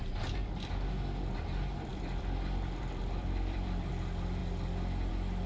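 International truck's 7.3 IDI V8 diesel engine running steadily just after a cold-morning start, heard from inside the cab. It runs pretty smooth.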